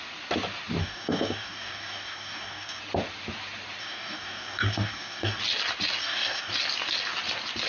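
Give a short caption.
A spoon clicking and knocking against a mixing bowl as dry ingredients are added, a dozen or so separate taps.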